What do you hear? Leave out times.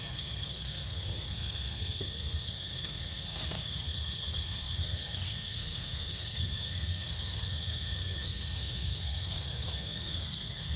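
Steady high-pitched drone of an insect chorus in forest trees.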